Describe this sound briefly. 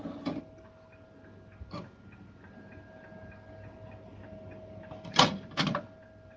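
Kenwood DPF-1010 CD player's motorised disc tray opening and later closing, each with a short whir and clunks, with two sharp clicks in between as a CD-R is set in the tray. A faint, regular ticking and a thin steady hum run underneath.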